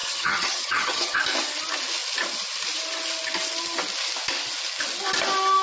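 Rice and black beans sizzling in a stainless steel pot while a wooden spoon stirs them, with short scrapes and knocks of the spoon against the pot.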